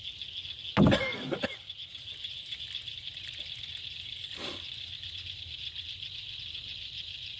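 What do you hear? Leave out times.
Steady high-pitched chorus of calling insects.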